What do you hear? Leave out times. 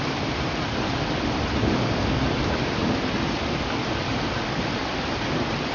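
Steady rain with rolling thunder.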